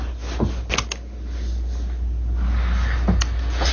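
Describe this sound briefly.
Scattered light clicks and knocks as the glass front panel of a reptile enclosure is shut.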